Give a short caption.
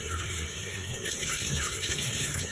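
Water tap running steadily into a sink, with splashing as a face is scrubbed under it to wash off face paint.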